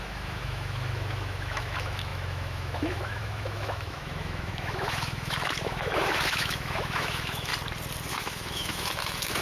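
Steady low rumble of wind on the microphone. Over the second half comes rustling and sharp crackles of steps through leaf litter and undergrowth, densest about five and a half to six and a half seconds in, with single twig-like cracks near the end.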